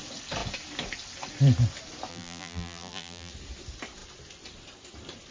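Bacon frying, a steady sizzle with scattered crackles and pops.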